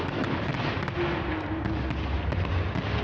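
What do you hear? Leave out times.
Professional fireworks display: shells and comets being fired and bursting in rapid, irregular bangs and pops.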